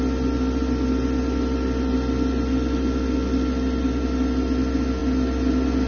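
Spray-booth extractor fan running steadily: an even rush of air with a constant hum.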